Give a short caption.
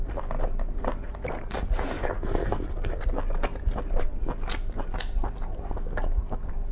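Close-up eating sounds: biting and chewing soft braised pork intestine rolls. There is a steady run of wet mouth clicks, with a few louder bites now and then.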